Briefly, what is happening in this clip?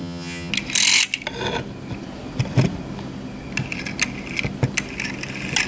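A rotary telephone dial mechanism from a 1978 phone is worked by hand, giving about five short whirring runs as the dial springs back under its governor. Sharp mechanical clicks of its levers and contacts fall in between.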